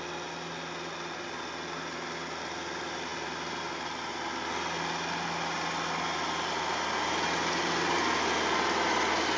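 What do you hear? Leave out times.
Kubota M6040SU tractor's diesel engine running steadily under load while it drives a rotary tiller through wet paddy mud.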